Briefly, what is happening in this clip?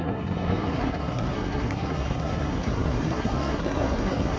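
Motorcycle engine running at road speed over heavy wind rush on the microphone.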